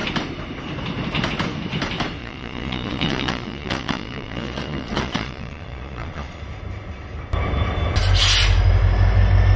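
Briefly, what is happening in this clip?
Passenger train passing over the rails, its wheels clicking at the rail joints and fading as it leaves.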